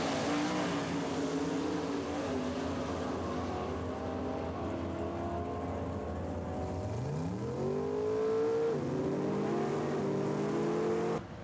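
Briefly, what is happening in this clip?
Naturally aspirated 598 cubic-inch Ford wedge-head V8 of a Pro Stock drag car running at full throttle down the strip, its pitch climbing and dropping back several times.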